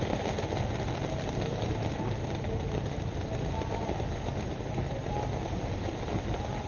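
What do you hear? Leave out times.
Heavy rain pouring steadily onto a paved street, with cars and motorbikes passing on the wet road.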